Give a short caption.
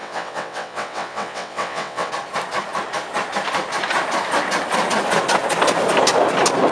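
GWR 2251 class 0-6-0 steam locomotive No. 3205 working toward and past, its rhythmic exhaust beats growing steadily louder as it nears. As the coaches go by, their wheels click and clatter over the rails.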